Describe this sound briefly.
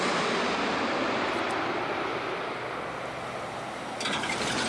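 British Airways Boeing 777-236ER on final approach passing low overhead, its GE90 turbofans building to a loud whine and rush. The pitch slides down as it passes, and the sound fades away as it heads toward touchdown.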